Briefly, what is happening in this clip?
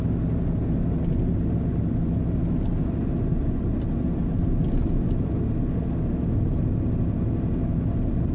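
Road vehicle's engine running steadily at cruising speed, with tyre and road noise, heard from the moving vehicle.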